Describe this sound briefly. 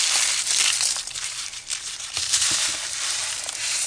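A compacted powder block, cornstarch or gym chalk, being crushed and crumbled.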